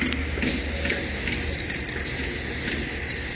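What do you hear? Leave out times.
Aerosol spray-paint can spraying a tag on a concrete wall: a loud hiss in strokes, broken by several short pauses between letters.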